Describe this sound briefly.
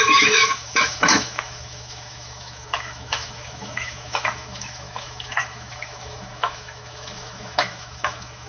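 Metal spatula scraping and tapping against a wok while salted egg yolks are stirred into sizzling melted margarine.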